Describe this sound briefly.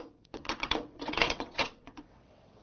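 Metal parts of an M2 heavy machine gun clicking and rattling as a master barrel gauge is fitted into it.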